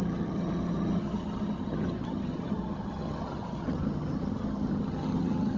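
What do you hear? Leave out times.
V-twin ATV engine running steadily under way, its note shifting up and down a little a few times.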